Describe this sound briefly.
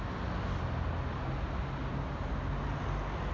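Urban street ambience.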